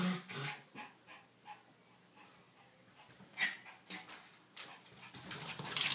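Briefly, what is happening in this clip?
A Yorkshire terrier and a King Charles spaniel puppy play-fighting, with a fast run of short dog noises and scuffling.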